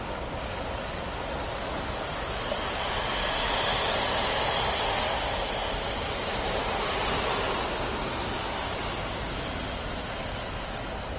Dekerta, Kraków, Poland - (754 XY) Rooftop window atmo
Recording consists of automated opening a rooftop window, evening atmosphere, and closing back the window.
XY stereo recording made with Rode NT4 on Tascam DR100 MK3.